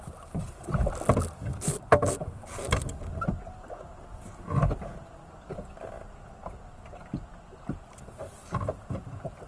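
Irregular splashing and knocks as a hooked largemouth bass is brought alongside a bass boat and lifted out by hand, the loudest cluster about one to two seconds in.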